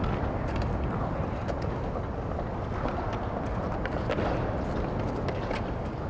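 Skateboard wheels rolling on concrete with a steady low rumble, broken by a few sharp clacks of the board popping and landing; the loudest clack comes near the end.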